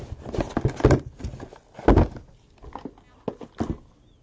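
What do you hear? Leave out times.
Shrink-wrapped trading-card boxes being lifted out of a cardboard case and set down on a table.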